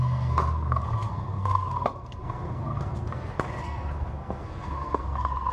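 Pickleball rally: about half a dozen sharp hollow pocks of paddles striking a plastic Dura 40 outdoor ball, irregularly spaced, over a steady low rumble.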